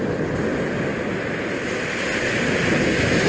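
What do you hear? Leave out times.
Wind buffeting a GoPro microphone in gusts, over the wash of bay water against the pier and the rock seawall.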